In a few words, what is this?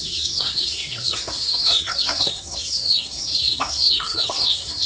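chickens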